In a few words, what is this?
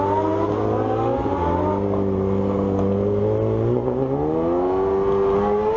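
motorcycle engine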